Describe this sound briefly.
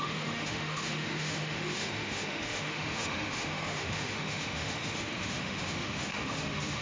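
A broom sweeping a concrete floor in quick, repeated scratchy strokes over a steady low hum.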